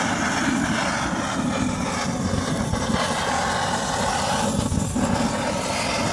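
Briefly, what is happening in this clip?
Handheld gas blowtorch burning with a steady hiss as its flame is played over skewered meat on a grill to sear it.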